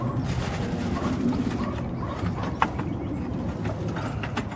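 Chainsaw flywheel turned slowly by hand, with a couple of light clicks as it catches and hangs up partway round; something is sticking inside the engine. A bird cooing in the background.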